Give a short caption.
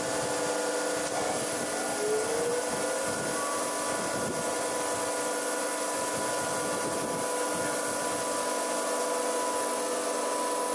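Weinig four-sided moulder's cutter spindle motors starting up one after another and running with a steady whine of several tones.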